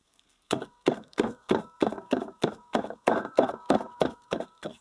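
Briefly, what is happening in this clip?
A large serrated cleaver chopping raw meat and fat on a wooden board, mincing it by hand.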